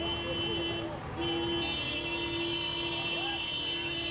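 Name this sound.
car horn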